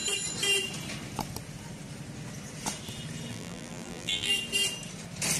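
Vehicle horns honking in street traffic: short honks right at the start and again about four and a half seconds in, over a steady low traffic rumble, with a couple of sharp clicks between.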